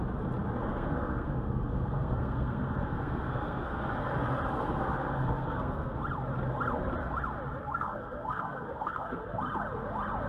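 Steady engine and road noise of a car. From about five and a half seconds in, an approaching fire engine's siren joins it, wailing quickly up and down about twice a second.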